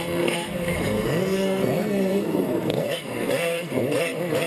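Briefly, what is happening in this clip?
Two-stroke racing kart engines running hard, the onboard engine's pitch rising and falling through the corners.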